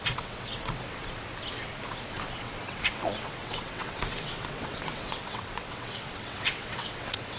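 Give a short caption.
Pet rabbit chewing a fresh strawberry: quick, irregular little crunching clicks from its mouth, over a steady background of wind noise.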